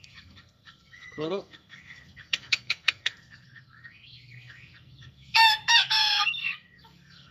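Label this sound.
rooster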